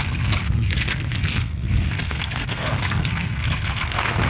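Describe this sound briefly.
Old film soundtrack of a battlefield at night.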